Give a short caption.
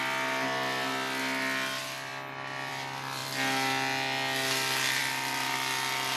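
Electric surface planer (jointer) running with a steady motor hum.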